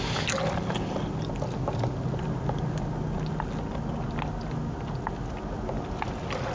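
Soft mouth sounds of chewing a burger and sipping soda through a straw, with scattered small clicks, over a low steady hum.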